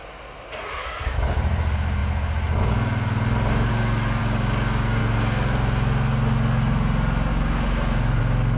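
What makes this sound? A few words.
lawn mower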